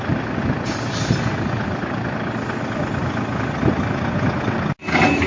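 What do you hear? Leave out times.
Heavy diesel dump truck engine running, with two short air hisses from its air brakes.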